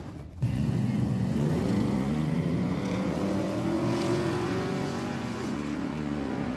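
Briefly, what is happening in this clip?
Two drag vehicles, among them a 1989 Dodge D150 pickup with a 440 big-block V8, launching side by side and accelerating down the strip. The engines rumble low on the line.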